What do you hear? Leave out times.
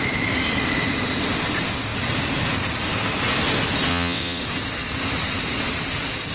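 CSX double-stack intermodal freight cars rolling steadily past, with a continuous rumble and clatter of steel wheels on the rails and a few brief, high wheel squeals.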